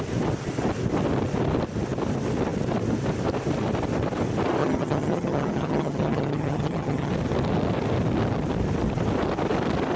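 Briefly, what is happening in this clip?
Wind buffeting the microphone over the running V-twin engine of an Aprilia Caponord 1200 motorcycle cruising at about 30–37 km/h, a steady loud rushing noise.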